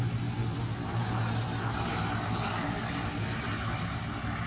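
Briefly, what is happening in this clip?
Steady low hum of a motor engine running.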